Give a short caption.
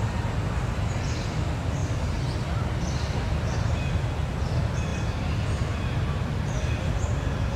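Forest ambience.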